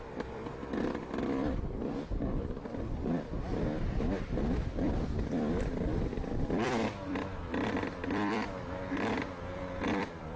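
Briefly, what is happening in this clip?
Dirt bike engine heard from on board, revving up and falling back again and again through the track's turns and jumps.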